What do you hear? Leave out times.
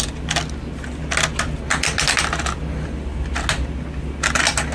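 Hard plastic clicks and snaps from a Playmates Legendary Black Lion toy figure as its limbs and parts are moved by hand. The clicks come irregularly, in clusters with pauses between, over a faint low hum.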